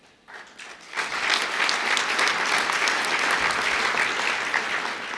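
Audience applauding: a few scattered claps, then applause that builds about half a second in, holds steady and dies away near the end.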